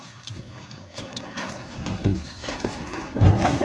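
Dachshund sniffing hard along the floor at the base of a cabinet in short, quick bursts, with scuffling on the tile, as he tracks the scent of a rat. A person's voice comes in near the end.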